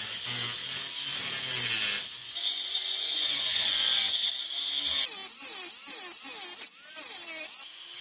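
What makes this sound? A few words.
power tool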